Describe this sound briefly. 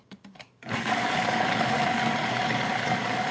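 Countertop food processor pulsed while blending chopped chocolate with hot cream into ganache.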